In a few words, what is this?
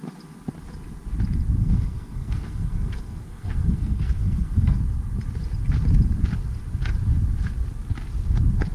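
footsteps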